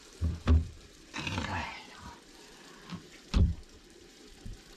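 Two sharp knocks about three seconds apart, with a short noisy stretch between them.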